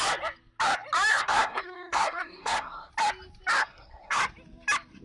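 Dog barking loudly and excitedly, about ten high barks and yips in quick succession, roughly two a second, stopping near the end.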